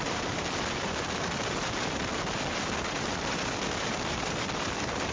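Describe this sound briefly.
Wind rushing over the microphone of a camera on an open Caterham Seven race car at speed, a steady loud hiss with the car's engine running underneath.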